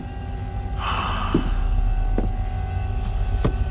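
A low steady hum with a thin high tone running through it. A brief rustling hiss comes about a second in, followed by a few faint clicks.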